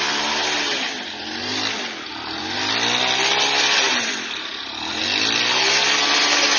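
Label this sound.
motorcycle engine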